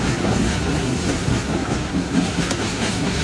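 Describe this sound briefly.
Freight train boxcars rolling past close by: a steady rumble of steel wheels on rail with clickety-clack over the rail joints.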